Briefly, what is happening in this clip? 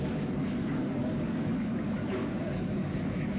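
Hasenclever friction screw forging press and shop machinery running with a loud, steady low hum, with a few faint knocks through it.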